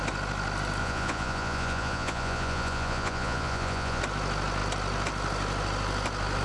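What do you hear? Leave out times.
International Harvester 744's diesel engine running steadily as the tractor pulls a loaded manure spreader across the field.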